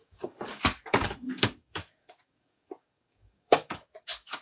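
Small knocks and clicks of craft supplies being handled and set down on a cutting mat, in two clusters: a run of taps from about half a second in to about two seconds, then a few more near the end.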